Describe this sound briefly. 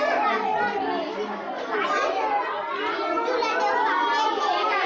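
Many young children talking and calling out over one another, a continuous babble of kids' voices with no single speaker standing out.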